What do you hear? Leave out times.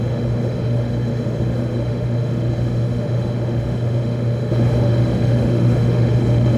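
Frigidaire gas dryer running at start-up of its heat cycle.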